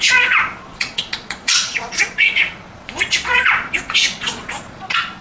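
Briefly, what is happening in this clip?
Budgerigar chattering: quick runs of short chirps, warbles and squawks, broken by brief pauses.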